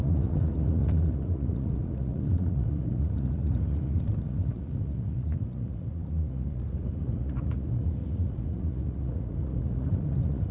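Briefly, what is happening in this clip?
Nissan Magnite Turbo CVT heard from inside its cabin while driving: a steady low rumble of engine and road noise that swells and eases slightly with speed, with a few faint knocks.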